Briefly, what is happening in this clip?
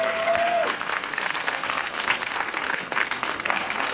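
Audience applauding steadily.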